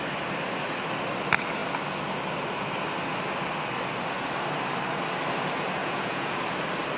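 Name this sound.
jet engine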